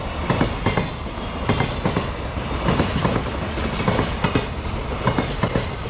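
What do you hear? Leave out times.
Container freight train wagons rolling past close by, their wheels clicking over the rail joints again and again under a steady rumble of wheel and rail noise.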